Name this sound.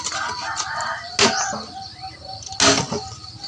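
wood chopping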